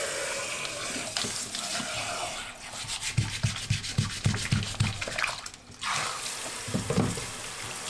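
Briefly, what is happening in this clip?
Water spraying from a handheld shower head over leather boots while a scrubbing brush scrubs them, with repeated short brushing strokes. The boots are being rinsed of slippery residue after an oxygen-bleach soak.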